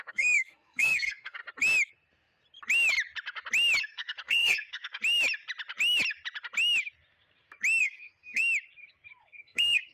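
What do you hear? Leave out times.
Gray francolin calling.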